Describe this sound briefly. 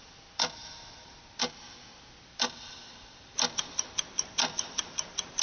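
Clock ticking.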